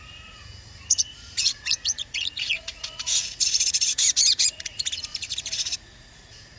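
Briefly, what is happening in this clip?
Male olive-backed sunbird (sogon) singing: strings of sharp, high 'cuit cuit' chirps and fast trills that come in dense bursts several times, with quieter short repeated call notes between them.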